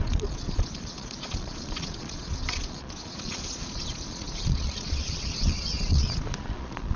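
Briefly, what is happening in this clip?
Fly reel clicking steadily as line is wound in on a hooked trout.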